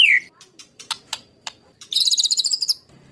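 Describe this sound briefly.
White-rumped shama (murai batu) singing: loud, varied whistled phrases separated by short pauses. Bursts of harsh, rapid high rattling notes.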